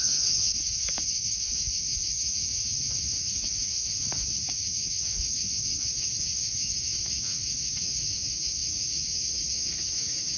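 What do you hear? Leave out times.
A steady, high-pitched insect chorus runs throughout.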